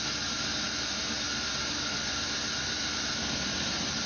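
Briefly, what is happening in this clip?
Large sawmill log band saw running steadily, its blade cutting lengthwise through a big pine log as the carriage carries it along the rails: a loud, even hiss and rumble.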